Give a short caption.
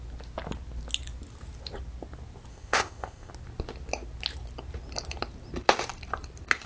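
Close-miked eating of soft ice cream: many short wet mouth clicks and lip smacks scattered irregularly, with a few softer scrapes of a plastic spoon scooping in a paper tub.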